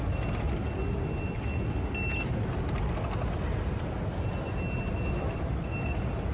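Busy Underground station concourse ambience: a steady low rumble with faint footsteps and clicks. A thin, high, steady tone sounds twice, about two seconds each time.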